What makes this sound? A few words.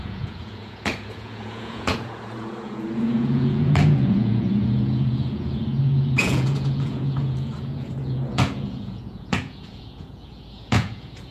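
basketball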